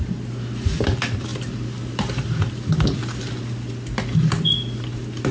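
Shrimp being stirred and coated in a thick, wet cornstarch-and-breadcrumb batter paste in a plastic container: soft squishing with scattered light clicks of a spoon against the container, over a low steady hum.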